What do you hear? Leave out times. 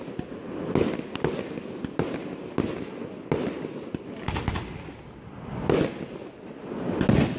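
Fireworks display.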